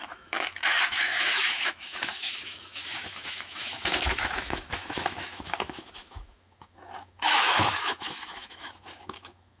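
Paper being sliced with the black-nitride blade of a Spartan Blades Ronin Shoto folding knife: three drag cuts, each a second or two of dry papery hissing, about a second in, about four seconds in and about eight seconds in. The easy cuts show a sharp edge.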